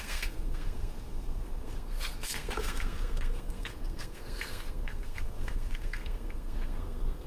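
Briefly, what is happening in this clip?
Scattered light clicks and taps, likely a Boston terrier's claws on the kitchen floor and scrabbling against a cabinet drawer as it walks up and jumps against it.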